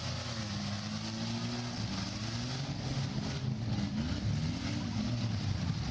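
Demolition derby pick-up and van engines revving hard, several at once, their pitches rising and falling and crossing over a steady noise.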